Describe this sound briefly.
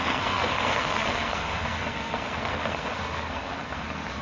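A car rolling over gravel past the camera, its tyres crunching on the loose stones.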